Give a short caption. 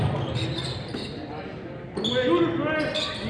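A basketball being dribbled on a hardwood gym floor during live play, with voices of players, coaches and spectators calling out around it in a large gym.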